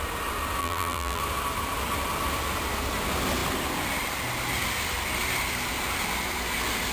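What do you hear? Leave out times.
An electric locomotive hauling passenger coaches passes at speed.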